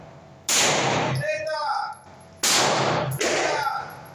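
Two pistol shots about two seconds apart, each echoing off the walls of the enclosed indoor range and dying away over about a second.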